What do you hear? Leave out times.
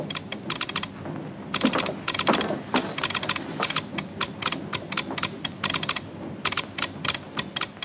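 Morse code tapped out as rapid trains of sharp clicks on a telegraph key, in irregular groups with short pauses between them.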